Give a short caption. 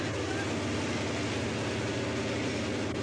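Light helicopter's rotor and engine running steadily while it hovers low, a continuous rotor chop. It comes in faintly.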